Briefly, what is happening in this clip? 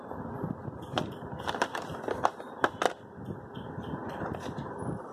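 A cardboard smartphone box and its packaging being handled.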